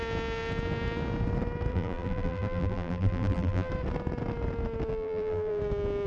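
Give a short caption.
Middleweight superbike engine at high revs, heard from a camera on the bike with wind noise underneath.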